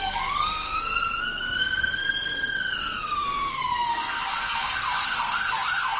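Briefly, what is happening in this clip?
Emergency vehicle siren: a slow wail that falls, rises and falls again.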